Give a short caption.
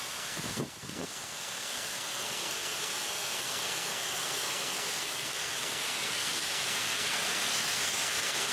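Heavy rain pouring down during a thunderstorm: a steady rush that swells and eases.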